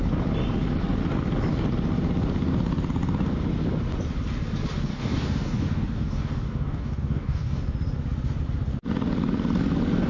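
Motorcycle engine running steadily under way, with road and wind noise; the sound cuts out for an instant about nine seconds in.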